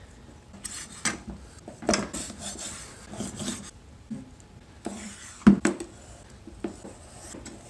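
Large kitchen knife cutting and trimming a block of cured Dragon Skin 30 silicone rubber: faint, irregular scraping slices, with a sharp knock about five and a half seconds in.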